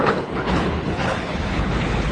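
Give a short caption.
Loaded diesel trucks driving off a ferry over its steel ramp and steel-grating deck. The engines run under repeated clanking and rattling as the wheels cross the metal plates.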